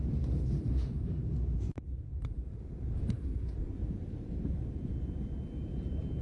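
Low, steady rumble of a moving train, heard from inside the carriage. The sound cuts out for an instant about two seconds in, and a thin, steady high tone comes in after about five seconds.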